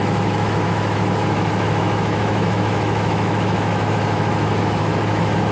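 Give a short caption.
Fortschritt ZT 303 tractor's four-cylinder diesel engine running steadily as the tractor drives across a field, heard from inside the cab as a loud, even drone with a deep hum.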